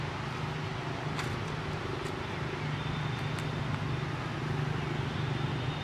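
Steady low mechanical hum under outdoor background noise, with a few faint soft clicks about one to three seconds in.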